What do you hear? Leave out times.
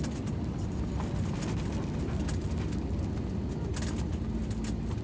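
Cabin of an Airbus A320 rolling out on the runway just after touchdown, with the spoilers up: a loud, steady low rumble of the wheels and engines, with many short rattles and clicks from the cabin fittings.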